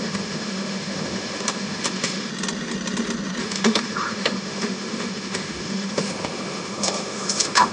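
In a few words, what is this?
cooking pot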